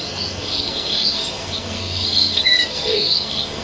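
Small birds chirping over and over in a high twitter, with a short lower call about three seconds in.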